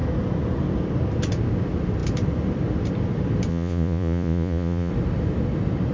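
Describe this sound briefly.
Steady in-flight cabin noise of an Airbus A319-111 heard from a window seat beside the wing: the CFM56 jet engines and the rush of air over the fuselage, with a faint steady hum.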